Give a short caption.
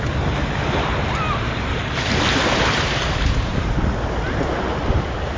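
Small waves breaking and washing up on a sandy shore, with wind rumbling on the microphone.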